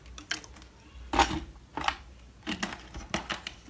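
Several light knocks and clicks of a plastic water bottle and measuring cup being handled and set down on a serving tray.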